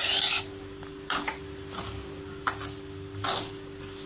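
A metal spatula stirring roasted semolina in a kadai: a short scrape at the start, then a few scattered knocks of the spatula against the pan, over a steady low hum.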